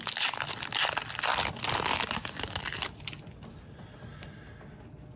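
A trading card pack's wrapper being torn open and crinkled in the hands: a dense run of crackling rustles for about three seconds, then only faint handling of the cards.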